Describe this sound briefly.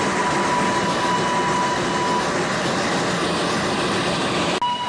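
Darjeeling Himalayan Railway B-class narrow-gauge steam locomotive running.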